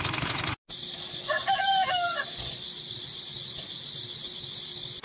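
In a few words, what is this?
chaff cutter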